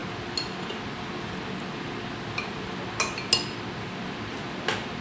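Metal utensils clinking against a ceramic pot: about four separate light clinks, some ringing briefly, over a steady low hum.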